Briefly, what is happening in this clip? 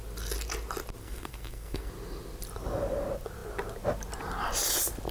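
Close-miked eating: crisp bites and crunches with steady chewing and wet mouth sounds, from crisp fried food and noodles.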